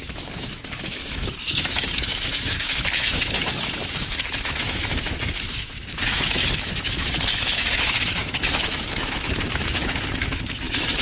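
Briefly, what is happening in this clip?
Mountain bike ride heard from a chest-mounted action camera: wind buffeting the microphone and tyres rumbling over dirt and stones, with frequent knocks and rattles from the bike over bumps.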